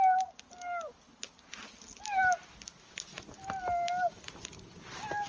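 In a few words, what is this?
cat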